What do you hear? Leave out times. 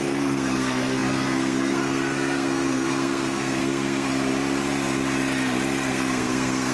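Side-by-side UTV engine pulling at steady, slightly wavering revs, heard from on board while driving a rough gravel trail, over a constant hiss of tyre and trail noise.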